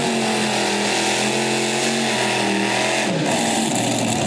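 Super modified pulling tractor's engine at high revs, holding a steady pitch as it drags the sled down the track. About three seconds in, the steady note breaks up into a rough, ragged noise.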